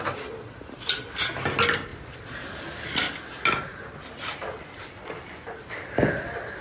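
Irregular sharp metallic taps and clinks from a farrier's hammer and tools at work on a horseshoe. The loudest comes about three seconds in.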